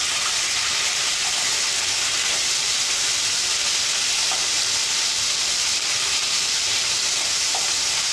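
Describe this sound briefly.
Garlic-ginger paste sizzling as it fries in hot oil in a kadai.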